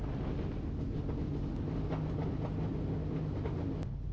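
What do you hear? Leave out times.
Steady rush of wind and low rumble in the cockpit of a light aircraft gliding in to a forced landing in a field after engine failure.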